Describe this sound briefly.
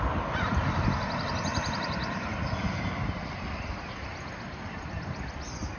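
Roadside outdoor ambience.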